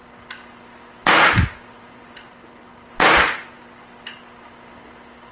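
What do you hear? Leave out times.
Umarex Makarov CO2 BB pistol firing at a paper target.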